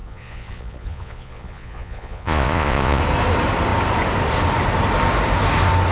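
Tram running: after a quieter stretch, loud steady running noise starts abruptly about two and a half seconds in. It has a strong low hum and a faint steady whine that fades near the end.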